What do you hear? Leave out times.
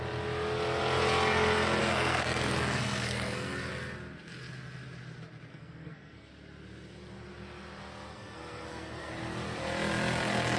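A small pack of pickup trucks racing round a short oval, their engines running hard.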